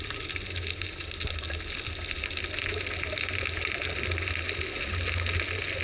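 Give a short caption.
Underwater ambience picked up by a camera in a waterproof housing: a steady hiss thick with fine crackling, over a constant low hum.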